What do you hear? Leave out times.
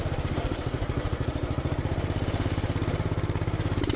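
Small off-road engine running steadily as the machine rides along a dirt trail, its low firing pulses continuous, with wind rush on the microphone rising and falling.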